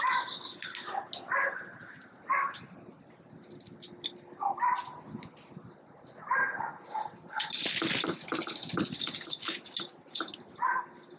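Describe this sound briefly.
Backyard birds calling.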